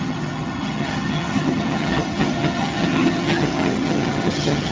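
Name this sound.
freight train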